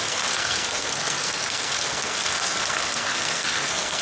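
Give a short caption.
Heavy rain falling steadily on trees and roofs: a dense, even hiss of countless drops pattering, with no thunder.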